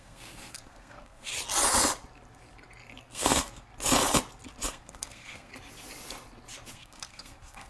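Instant cup ramen noodles slurped in a few hissy draws a couple of seconds in, then chewed with small wet clicks.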